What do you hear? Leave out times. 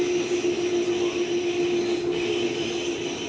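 Berlin S-Bahn electric train running, heard from inside the carriage: a steady hum with fainter high whines over the rumble of the wheels.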